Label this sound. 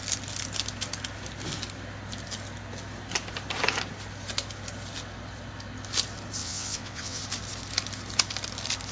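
wax paper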